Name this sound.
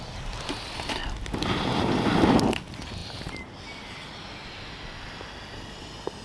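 wood fire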